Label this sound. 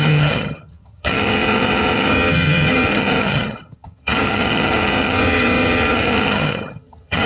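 gearmotor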